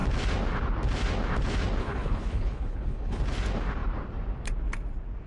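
Battle din of cannon and musket fire. A sudden heavy boom opens it, and a steady rumble of explosions and shots follows. A couple of separate sharp cracks come near the end.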